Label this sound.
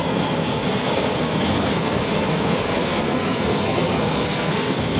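jet engine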